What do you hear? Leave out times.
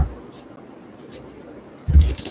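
Hands handling a trading card at a table.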